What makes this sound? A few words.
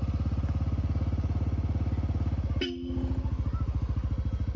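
scooter horn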